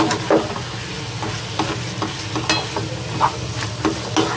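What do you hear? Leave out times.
Kohlrabi pieces and freshly added ground masala sizzling in oil in a non-stick pan, with a spatula scraping and stirring them at irregular intervals.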